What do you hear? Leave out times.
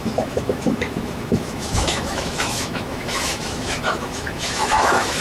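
Soft scratching and rustling of fabric and fur as a black kitten is handled and petted on a cloth hammock bed, with scattered small clicks.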